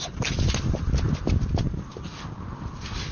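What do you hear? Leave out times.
Irregular rustling and crackling of garden plants and weeds being handled close by, with scattered sharp clicks and low thumps.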